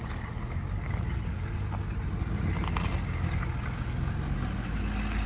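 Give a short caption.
Ford F-250 Super Duty's 6.7-litre Power Stroke V8 turbodiesel running at low revs as the truck crawls over a muddy, rocky trail, its deep rumble rising and falling a little with the throttle.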